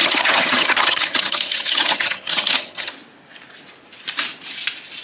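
Thin clear plastic bag crinkling as it is pulled open and leaflets are taken out, dense for about three seconds and then dying away, followed by a few faint rustles of paper.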